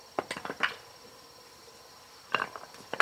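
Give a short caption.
Hammer striking a frame of wooden poles: two short clusters of knocks.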